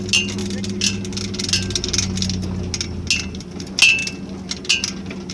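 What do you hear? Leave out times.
Vehicle engine running steadily while driving along a dirt road.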